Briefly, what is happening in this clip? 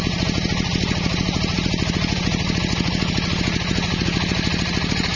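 Engine of a homemade circular saw bench running steadily with a fast, even pulsing beat. The blade spins free between rip cuts.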